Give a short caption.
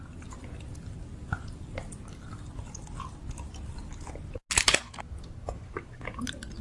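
Close-miked chewing and crunching of crisp food in the mouth, with many short sharp crackles, broken by sudden cuts between clips.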